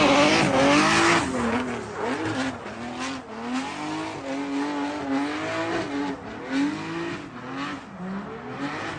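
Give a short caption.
Drift car at full drift: the engine revs hard, its pitch swinging up and down again and again as the throttle is worked, over tyres squealing and skidding as the rear wheels spin and smoke.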